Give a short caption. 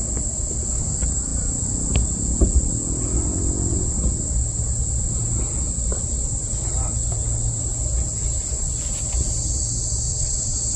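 Steady, high-pitched chorus of insects droning without a break over a low rumble.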